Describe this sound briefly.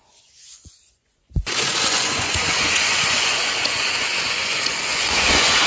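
Tofu cat litter (soybean-pulp pellets) poured from a bag into an empty plastic litter tray. It starts with a thump.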